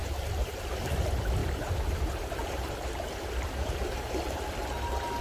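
Stream water flowing, a steady even rush of water noise, with a low rumble underneath.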